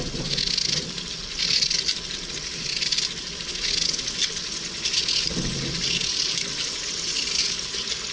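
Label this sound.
onion slicing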